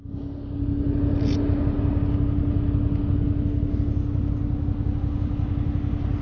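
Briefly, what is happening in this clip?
Can-Am Maverick Sport side-by-side's engine running steadily, a low rumble with a constant whine over it. Sharp crackles and snaps of branches come and go as brush is handled.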